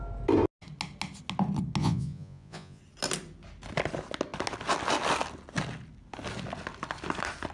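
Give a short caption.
Clinks, knocks and rustling of plastic cosmetic containers and salon supplies being handled and set in place.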